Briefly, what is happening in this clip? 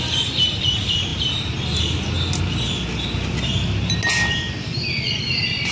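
Small birds chirping in the background, with three sharp clicks as garlic cloves are peeled and cut against a boti blade.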